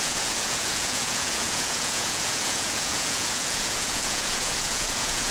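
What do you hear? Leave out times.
Creek water rushing steadily over small rock cascades and spilling into pools, a constant even rush.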